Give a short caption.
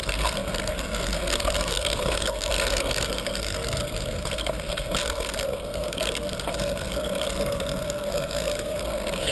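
Wind rushing over an action camera's microphone and the rumble of mountain-bike tyres rolling downhill, steady and loud.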